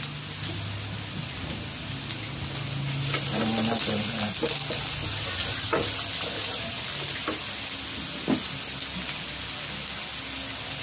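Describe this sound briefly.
Chopped garlic sizzling in melted butter in a nonstick frying pan, stirred with a wooden spatula that scrapes and taps against the pan now and then.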